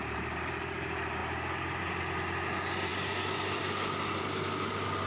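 Farm tractor's diesel engine running steadily under load as it pulls a trailer heaped with sand, a steady low engine note that shifts slightly about one and a half seconds in.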